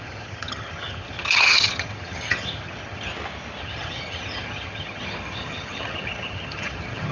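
A short crisp crunch of crispy fried jackfruit leaves about one and a half seconds in, followed by a faint click.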